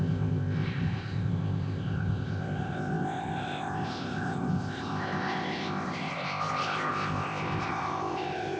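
The JetCat turboprop and five-blade propeller of a 1:3 scale Grob G 120TP RC model plane running in flight. It makes a steady drone, and its pitch falls slowly through the second half as the plane passes by.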